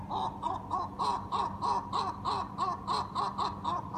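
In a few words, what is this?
gull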